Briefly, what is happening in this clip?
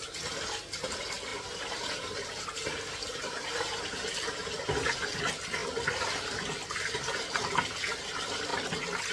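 Tap water running hard into a sink, with a few knocks along the way.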